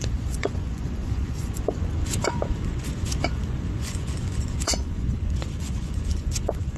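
Knife cutting through a raw carrot, about six sharp snaps spaced a second or so apart, as each slice breaks off and drops into an empty stainless steel pot.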